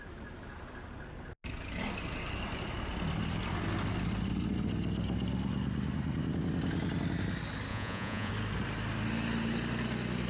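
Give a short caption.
Diesel engines of decorated Japanese trucks running as they drive slowly past. After a cut, a louder truck engine revs, its pitch rising and falling, through a split exhaust manifold (mani-wari).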